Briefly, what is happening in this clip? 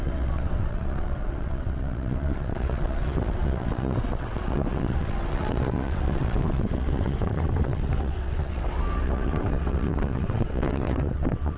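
A road vehicle driving, with a steady engine and road rumble and wind buffeting the microphone.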